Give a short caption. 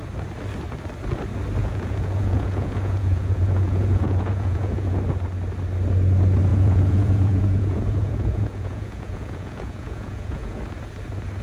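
Chevrolet S10 pickup's stock four-cylinder engine driven hard, a deep steady drone.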